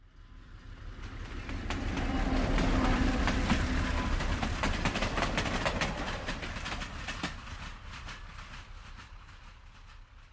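Steam train hauled by the LNER Class A4 locomotive No. 60009 Union of South Africa passing at speed. The rumble swells as it approaches, is loudest for a few seconds as the locomotive and coaches go by with a rapid clatter of wheels over the rails, then fades away as the train recedes.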